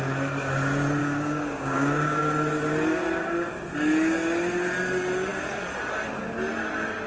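Fol'car race car engines accelerating hard, their pitch climbing and dropping back at each gear change. Several engines overlap, the loudest climb coming about four seconds in.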